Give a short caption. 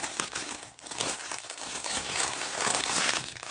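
Cross-stitch kit packaging crinkling and rustling as it is handled, in rapid irregular crackles.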